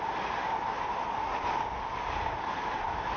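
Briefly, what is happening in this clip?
LNER Azuma express train passing through a station at speed.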